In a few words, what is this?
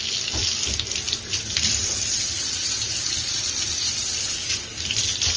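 water tap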